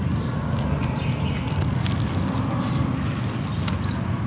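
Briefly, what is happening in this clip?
Feral pigeons pecking grain off pavement: light, irregular tapping clicks over a steady background hum, with a few faint high chirps.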